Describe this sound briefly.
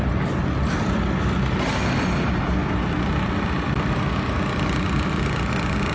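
Steady low machine hum from a laser welding station.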